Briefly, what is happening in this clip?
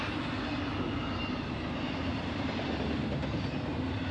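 Cars of a passing intermodal freight train, double-stack container cars and trailer-carrying flatcars, rolling by steadily. Steel wheels on the rails make a continuous rumble and rattle.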